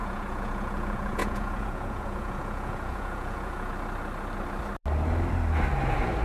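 Jeep Grand Cherokee engine running steadily under load while its wheels churn through mud and water in a creek. About five seconds in, the sound cuts to a louder, deeper engine rumble.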